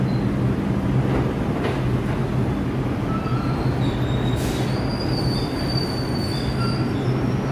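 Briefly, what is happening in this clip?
New York City subway trains in an underground station: a steady low hum and rumble of the trains.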